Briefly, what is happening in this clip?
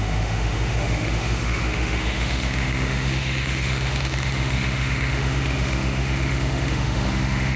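Preet 5049 tractor's diesel engine running steadily under heavy load while dragging a fully opened disc harrow through soil.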